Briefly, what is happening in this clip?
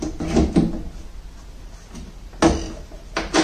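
A cloth rubbing and scraping over glass lens and colour-filter elements. After an abrupt cut come scattered clicks and knocks as metal parts inside a moving-head light fixture are handled.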